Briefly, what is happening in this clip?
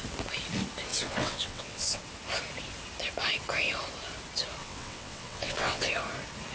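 A person whispering quietly, with scattered light clicks throughout.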